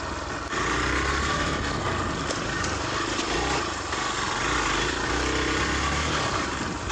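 Hero Xpulse 200's single-cylinder engine running under load, revving up sharply about half a second in, then swelling and easing off a few times with the throttle.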